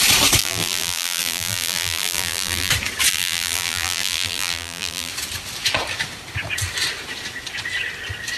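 Arrow-hit whitetail doe running off through dry fallen leaves: a loud crashing rustle of leaves and snapping twigs that fades over several seconds as she gets farther away. A few single snaps follow, and a faint thin high note sounds near the end.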